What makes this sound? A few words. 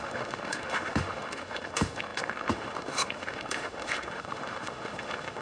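boiling pot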